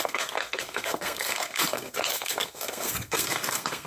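Origami paper crinkling and rustling as a sheet pleated into many creases is gathered and pressed along its folds, in a quick, uneven run of small crackles.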